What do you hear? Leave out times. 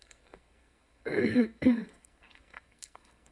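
Close-miked noodle eating: quiet chewing with soft wet mouth clicks and light ticks.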